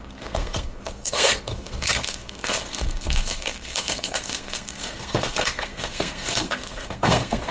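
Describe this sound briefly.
Plastic shrink wrap crinkling and tearing as it is pulled off sealed trading-card boxes, among sharp clicks and knocks from the cardboard boxes being handled.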